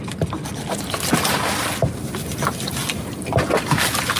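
Fillet knife scoring slices into the side of a whole scaled fish on a wooden cutting board to ready it for grilling: scattered short clicks and taps as the blade cuts through skin and knocks the board, the strongest about halfway through and again a little later.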